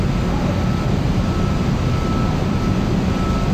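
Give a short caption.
Machinery of a chilled-water air-conditioning plant running: a steady drone with a faint high whine above it.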